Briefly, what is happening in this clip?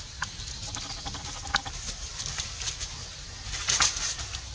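Dry leaf litter and undergrowth rustling and crackling under moving monkeys.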